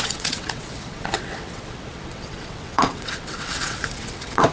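Brief crinkling of a torn wrapper, then a single sharp click about three seconds in as a plastic surprise-egg capsule is pried open, and a second, softer click near the end.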